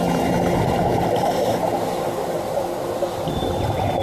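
Underwater sound through an action camera's waterproof housing: a muffled, crackling rush of scuba divers' exhaled bubbles from their regulators.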